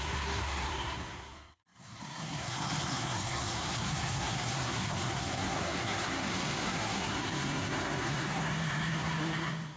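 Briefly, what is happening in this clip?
Diesel engines of a truck and a Maxxi Bimo 102 combine harvester running steadily, as the harvester is unloaded off the truck. The sound is made of four stretches that each break off abruptly.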